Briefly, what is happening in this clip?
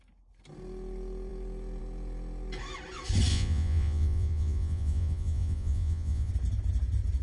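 1966 Chevrolet Bel Air wagon's big-block V8 being started.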